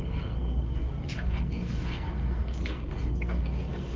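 A person chewing a mouthful of chickpea salad sandwich on a soft brioche bun, with scattered soft wet clicks and squishes from the mouth and sandwich. A steady low hum runs underneath.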